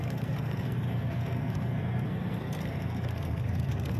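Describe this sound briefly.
Auto rickshaw's small engine running steadily while riding through traffic, with road noise.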